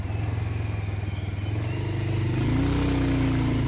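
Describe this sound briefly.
Motorcycle engine running steadily while riding along.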